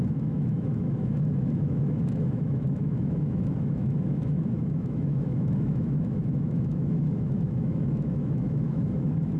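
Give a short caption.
Airbus A320's jet engines at takeoff power heard from inside the cabin over the wing: a steady, loud, low rumble through the takeoff roll and lift-off.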